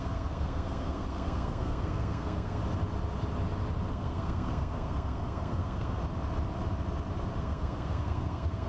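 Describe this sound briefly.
Leyland Olympian bus with a Gardner 6LXB six-cylinder diesel and ZF gearbox running at a steady cruise, heard inside the passenger saloon. A deep, steady drone with a faint whine that slowly shifts in pitch.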